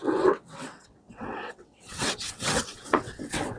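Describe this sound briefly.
Wet chewing and lip-smacking from people eating brown stew pig trotters and rice, with irregular sharp mouth clicks in clusters and short pauses between.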